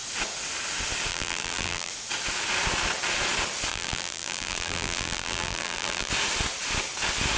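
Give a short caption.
Arc-air gouging torch burning out the old welds between a tractor wheel centre and its rim: a loud, high compressed-air hiss laced with the crackle of the carbon arc.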